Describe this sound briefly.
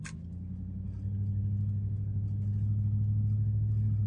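Chevy Avalanche Z71's V8 heard from inside the cab: a low steady rumble with scattered light ticks and rattles.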